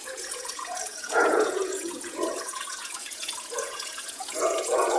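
Water from a small rock cascade running steadily and trickling into a garden fish pond.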